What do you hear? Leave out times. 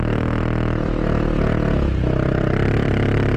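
Off-road motorcycle engine running under changing throttle.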